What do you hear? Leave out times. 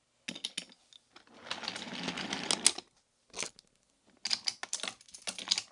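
Wooden toy trains and wooden track pieces being handled: irregular clicks and clacks of wood on wood.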